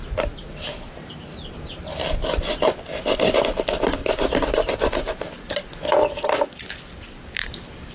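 A fillet knife cutting through iguana leg skin and joints on a plastic cutting board: irregular scraping, rasping strokes and small clicks, in two clusters with a lull between them.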